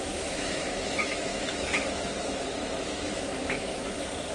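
Steady hiss of shrimp frying in a hot wok on the stove, with a few light clinks of a metal spatula against the wok.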